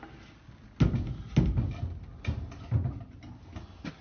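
A few knocks and bumps from things being handled: a sharp one about a second in, another about half a second later, then softer ones, over low handling rumble.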